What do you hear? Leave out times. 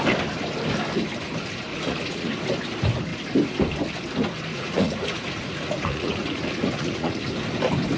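Sea water sloshing and slapping against the side of a small boat in irregular little splashes.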